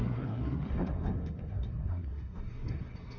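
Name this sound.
boat engine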